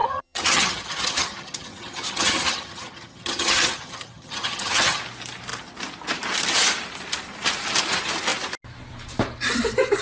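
Newspaper rustling and crinkling in a series of short, sharp crackles as a golden retriever grabs and chews at it.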